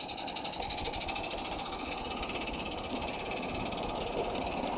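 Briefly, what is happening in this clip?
Live-steam Roundhouse Elsa garden-railway locomotive fitted with a Summerlands chuffer, its exhaust beats chuffing rhythmically as it works hard to move a heavy train, growing louder as it gets going.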